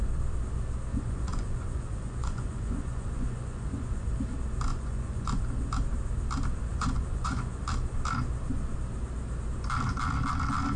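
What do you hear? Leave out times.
Scattered clicks from a computer mouse and keyboard at a desk.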